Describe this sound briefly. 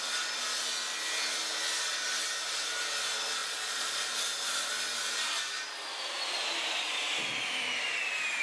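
Corded circular saw cutting a long straight line through a sheet of OSB, its motor whine steady under load.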